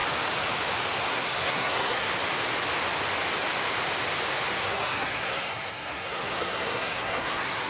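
Steady rush of river water over falls, heard through the forest, dipping briefly about five and a half seconds in.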